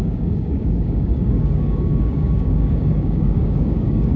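Steady low cabin rumble of engine and airflow noise heard from a window seat inside a flynas Airbus A320-family airliner in descent. A faint thin whine sits above it from about one and a half seconds in until near the end.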